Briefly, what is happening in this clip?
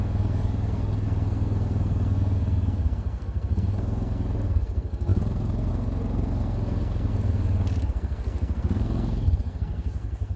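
ATV engine running as it drives along a snowy trail, with a deep, steady rumble.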